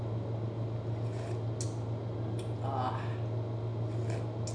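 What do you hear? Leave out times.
Several short, sharp slurps as fish tinola broth is sipped from a metal spoon, over a steady low hum.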